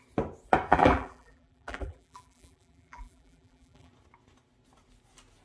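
Knocks and taps on a kitchen work surface as bread dough is pressed flat: a loud cluster of knocks in the first second or so, then a few lighter single taps.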